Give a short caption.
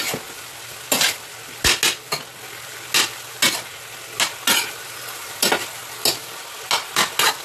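Cooking utensils knocking and scraping against a frying pan as diced eggplant and chicken are stirred, with a faint sizzle from the pan.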